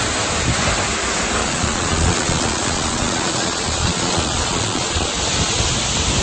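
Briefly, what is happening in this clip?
Waterfall plunging into its pool: a steady, even rush of falling water, with wind buffeting the microphone in low, uneven gusts.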